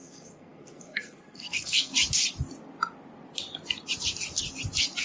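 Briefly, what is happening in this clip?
Hand rubbing and sliding over oiled bare skin in a back massage, in runs of brisk rubbing strokes.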